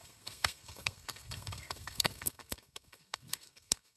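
Footsteps going down concrete steps: a run of irregular sharp taps and scuffs, with a low rumble in the middle.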